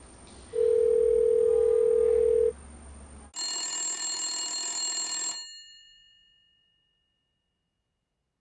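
A phone call being placed: a single steady ringback tone lasts about two seconds. Then a home telephone rings once, a bright bell-like ring that dies away into silence.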